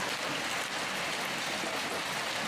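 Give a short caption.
Small hailstones falling on asphalt pavement: a steady patter of many tiny impacts.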